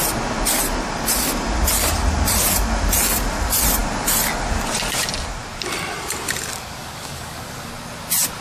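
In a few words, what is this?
spray can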